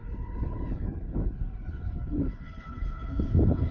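Electric motor and propeller of a 3D-printed F-35C radio-controlled model plane, whining steadily in flight; the pitch drops about half a second in. Wind buffets the microphone in gusts.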